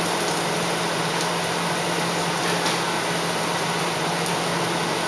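Steady fan-like hum with an even hiss, unchanging throughout.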